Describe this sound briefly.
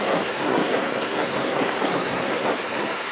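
Steady rush of water from a boat moving through calm water, mixed with wind noise on the microphone.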